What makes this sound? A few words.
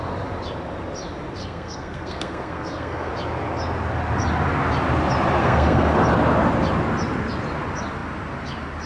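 bird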